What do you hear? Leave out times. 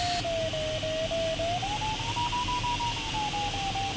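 Sailplane variometer's audio tone sounding continuously and sliding slowly up and down in pitch as the glider's rate of climb or sink changes. Underneath is the steady rush of air around the cockpit.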